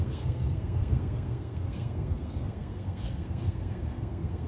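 Birds calling: about four short, high chirps that fall in pitch, spaced a second or so apart, over a steady low rumble.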